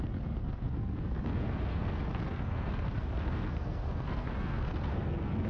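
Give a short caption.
Loud wind noise buffeting the microphone of a wing-mounted camera over a light single-engine propeller plane running steadily in flight.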